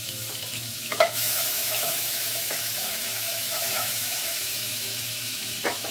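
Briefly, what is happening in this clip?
Melted margarine and cooking oil sizzling in a stainless steel pot while being stirred with a wooden spatula.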